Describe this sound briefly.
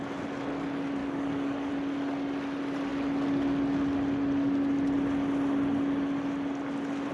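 Harbour ambience beside a berthed car ferry.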